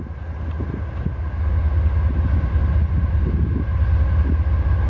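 CSX diesel-electric locomotive passing close by at the head of a double-stack intermodal train: a heavy steady rumble that grows louder about one and a half seconds in as it draws alongside. A sharp click about five seconds in.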